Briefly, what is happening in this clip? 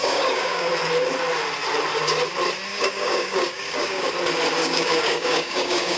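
Hand-held immersion blender running steadily in a pot of boiled tomatoes, its motor whirring as the blade purées them into a frothy liquid.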